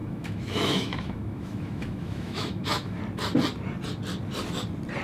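A man sniffing and snorting in short, irregular bursts with heavy breathing, fairly quiet.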